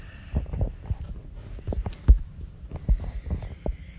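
Irregular soft low thumps and knocks, about a dozen, the strongest a little past two seconds in: handling noise on the recording device's microphone.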